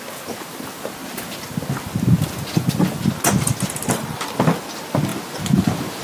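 Footsteps walking up a ramp: a run of soft, irregular thuds that starts about two seconds in, with a few sharper clicks among them.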